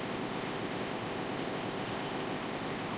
Peten, Guatemala - Rainforest by night